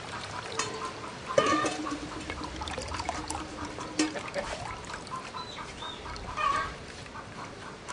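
Chickens clucking, with a few short falling chirps near the end.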